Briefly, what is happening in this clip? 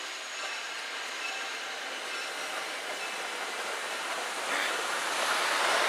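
Commuter train's multi-chime air horn blowing the grade-crossing pattern.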